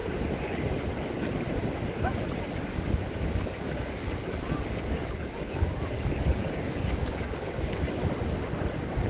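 Sea surf breaking and washing up a sandy beach: a steady rushing noise.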